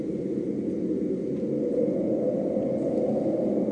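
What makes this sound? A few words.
sound effect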